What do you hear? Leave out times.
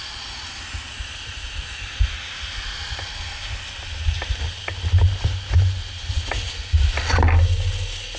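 Steady low rumble on a waterproof-cased GoPro's microphone, with louder swells as cars pass on the wet road.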